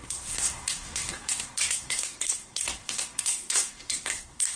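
A spoon clicking and scraping against the inside of a large glass bowl while marinated meat and vegetables are scooped out onto a baking tray: a quick, irregular run of sharp clicks, about three or four a second.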